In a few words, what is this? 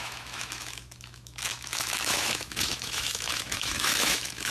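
plastic wrapper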